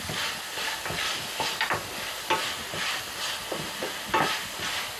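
Mutton pieces with onions and spices sizzling in a stainless steel pan as they are stirred, the spoon scraping and knocking against the pan now and then.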